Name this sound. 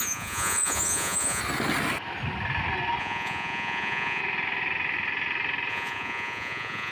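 road traffic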